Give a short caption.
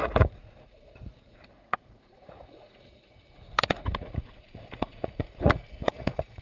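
Swimming splashes and gurgling water heard through an underwater camera, muffled, with irregular knocks of water against the housing and several louder bursts of splashing.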